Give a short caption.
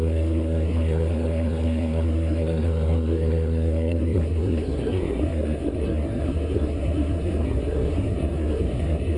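Engine and propeller of a small single-engine piston trainer plane droning inside the cabin during touch-and-go practice.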